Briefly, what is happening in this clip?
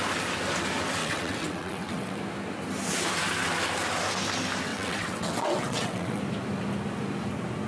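Dashi stock being poured through a strainer and into containers, a steady run of pouring and splashing liquid over a low kitchen hum.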